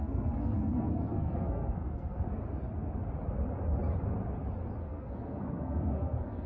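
Airplane flying overhead: a loud, steady drone that comes in suddenly at the start and eases a little near the end.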